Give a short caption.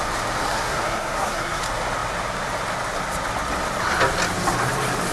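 Jeep driving slowly over a rough gravel off-road trail, heard from inside the cab: steady engine and tyre noise with a few light knocks.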